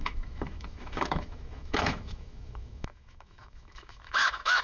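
Steel drill bits clicking and rattling in a plastic bit case as one is picked out, with a sharp clack about two seconds in. Near the end, three quick bursts of a Black+Decker drill's motor.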